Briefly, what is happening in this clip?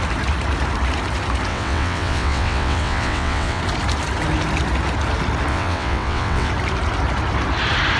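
Steady outdoor background noise in a busy amusement park: faint distant voices over a low rumble and hiss.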